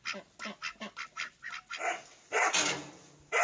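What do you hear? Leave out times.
A flock of domestic ducks quacking.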